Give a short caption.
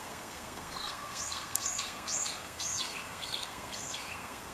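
A bird calling.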